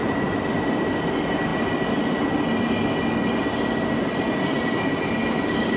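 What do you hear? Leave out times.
E2-series Shinkansen train running into an underground station platform and slowing to a stop, with a steady high whine over the train's running noise.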